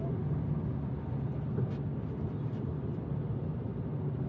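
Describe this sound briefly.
Steady engine and road noise of a car driving through city traffic.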